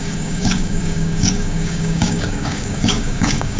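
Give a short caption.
Metal spoon stirring and pressing moist crushed Oreo crumbs in a bowl.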